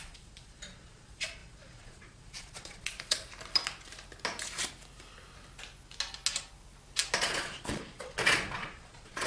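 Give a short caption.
Scattered metallic clicks, clinks and knocks of a metal drill jig and its hardware being handled and fitted on an aluminum LS engine block.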